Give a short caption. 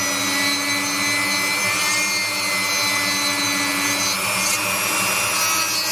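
Dremel 3000 rotary tool running continuously with a high motor whine as its bit grinds burnt fiberglass out of a circuit board; the whine wavers and dips in pitch as the bit is pressed into the work.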